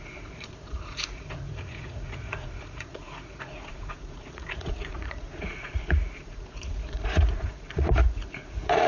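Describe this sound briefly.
Close-up chewing and mouth sounds of someone eating kabob and side salad, with small clicks and scrapes of a spoon and fingers against the food container.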